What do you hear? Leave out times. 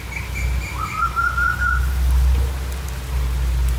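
Wood fire crackling with scattered sharp pops under a clay pot of simmering curry, over a steady hiss.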